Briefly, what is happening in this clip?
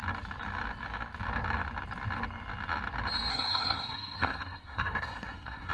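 Indoor volleyball match in a large, echoing sports hall.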